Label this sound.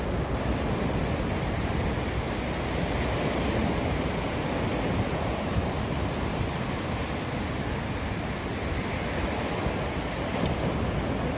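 ocean waves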